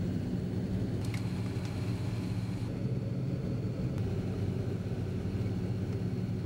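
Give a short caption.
Airliner cabin noise during takeoff and climb: jet engines running at high power with a steady low rumble and hum.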